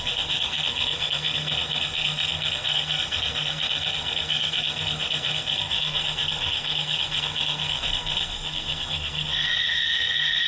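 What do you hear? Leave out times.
Sampled steam-locomotive sound from an ESU LokSound 3.5 decoder through the small capsule speaker of a Regner Kathi model field-railway loco.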